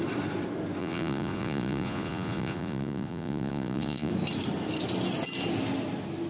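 Metal hand tools clinking against a scooter's rear axle and brake hardware: a few light clinks in the second half, the sharpest about five seconds in, over a steady low background noise.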